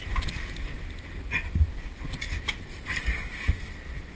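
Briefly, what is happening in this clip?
Scraping, rubbing and scattered knocks of a caver's helmet, clothing and gear against rock while crawling through a tight cave passage, picked up by the helmet-mounted camera's microphone.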